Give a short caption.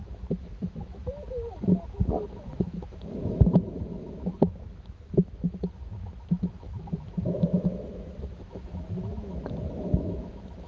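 Muffled underwater noise: irregular low rumbling and gurgling water, with scattered knocks.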